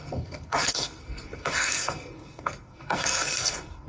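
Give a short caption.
Thick gram-flour sev dough being stirred and beaten in a stainless steel bowl.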